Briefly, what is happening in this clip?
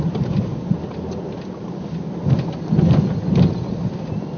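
Low, steady rumble of road traffic.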